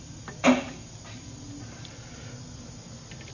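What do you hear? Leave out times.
A few sharp clicks and knocks of a wrench and socket on a clamp-style caliper piston tool, which is being used to turn a rear brake caliper piston back in, over a steady faint hiss.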